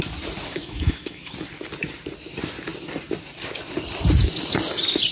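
Footsteps on a dirt forest path, a few soft irregular thuds. From about three and a half seconds in, leaves and branches brush past close by.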